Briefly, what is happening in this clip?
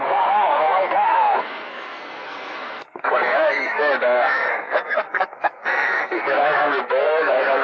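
Distant voices coming in over a mobile two-way radio's speaker, faded and thin over steady static.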